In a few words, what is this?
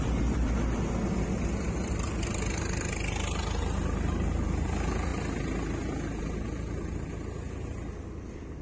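road vehicle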